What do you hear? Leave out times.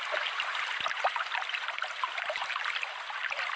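A shallow stream running over rocks, with a steady babbling rush of water.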